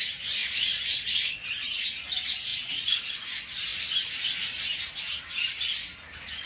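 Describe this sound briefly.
A flock of budgerigars chattering together without pause, a steady high-pitched twittering of many birds at once.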